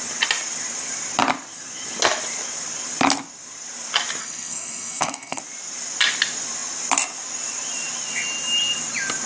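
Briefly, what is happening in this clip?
Small objects being handled on a desk.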